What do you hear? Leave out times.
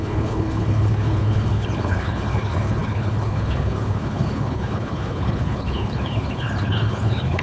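Birds chirping in short, quick calls, several at once in places, over a steady low rumble.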